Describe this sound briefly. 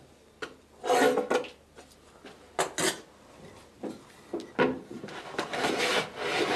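Strokes of a hand tool scraping and rubbing along the edge of a wooden case side, cleaning off dried sealer dribbles. A few separate strokes come first.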